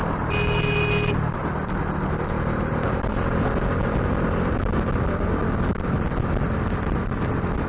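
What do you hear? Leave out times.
Motorcycle engines heard from the rider's position while riding in traffic, with wind rush.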